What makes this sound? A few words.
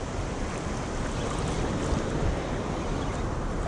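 wind and surf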